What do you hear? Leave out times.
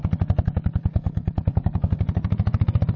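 Single-cylinder diesel engine of a two-wheel walking tractor pulling a cart, chugging loudly and steadily as it labours up a rutted dirt track, belching black smoke under heavy load.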